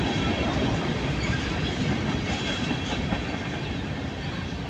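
Freight train cars rolling past with a steady rumble, slowly fading as the train moves away.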